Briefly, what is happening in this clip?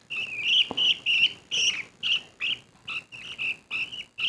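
Budgerigar chicks chirping.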